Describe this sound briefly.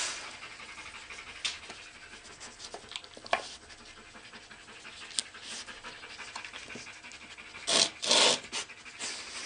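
Belgian Tervuren shepherd dog panting steadily while pawing and nosing a wooden puzzle feeder.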